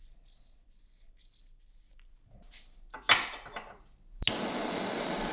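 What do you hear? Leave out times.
A few faint handling clicks.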